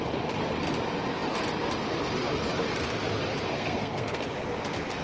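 Train running along the track, heard from the rear of the last carriage: a steady rumble and wheel-on-rail noise with a few faint clicks.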